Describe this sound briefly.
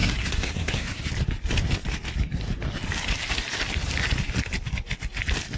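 Thin disposable gloves on both hands rubbing and crinkling together in fast, constant movements close to a microphone, with a low rumble under the crackle.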